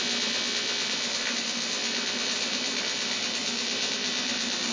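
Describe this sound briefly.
TIG welding arc from a STAHLWERK AC/DC TIG 200 Pulse inverter welder, burning on sheet metal as filler rod is fed in, with the pulse function on. It makes a loud, steady hiss with a hum underneath and a slight, regular pulsing.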